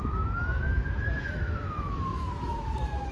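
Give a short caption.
Emergency vehicle siren wailing in a slow rise and fall.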